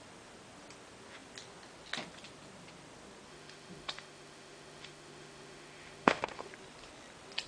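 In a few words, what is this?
knocks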